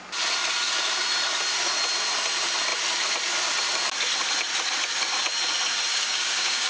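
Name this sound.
coconut grinding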